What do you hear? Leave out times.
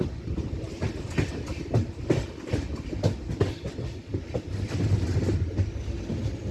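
Indian Railways passenger coach running along the line, heard from its open window.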